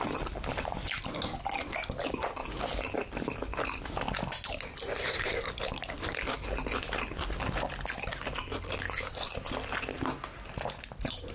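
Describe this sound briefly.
Close-miked eating of spicy tteokbokki and wide Chinese glass noodles in thick sauce: wet chewing and smacking clicks, with a few louder slurps as the noodles are sucked in.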